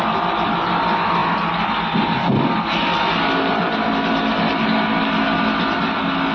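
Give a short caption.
A steady electrical hum.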